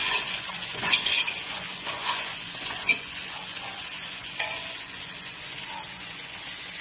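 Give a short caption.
Crabs stir-frying in a wok, sizzling steadily while a spatula tosses them.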